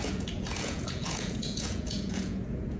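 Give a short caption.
Close-up eating sounds of balut and chicharon: chewing with many small, irregular crunches and clicks.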